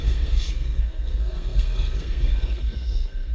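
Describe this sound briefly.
Passenger train cars rolling past close by: a steady, loud rumble of steel wheels on the rails.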